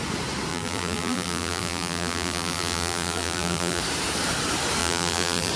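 Steady rushing of a mountain waterfall, growing slightly louder.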